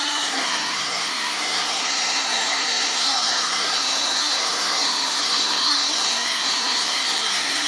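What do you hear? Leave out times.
Handheld electric heat gun blowing steadily with a constant hum, warming a cold bait mold.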